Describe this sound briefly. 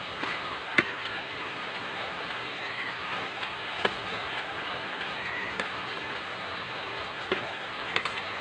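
Spoons clicking against plates now and then as people eat.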